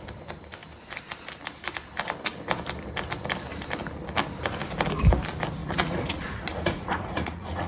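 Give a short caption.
A metal cooking utensil tapping and scraping against a pan, a quick, irregular run of small clicks over a low steady background.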